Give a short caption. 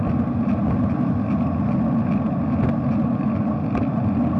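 Steady low rumble of wind and road noise picked up by a camera riding on a bicycle on a wet street in the rain, with a few sharp ticks.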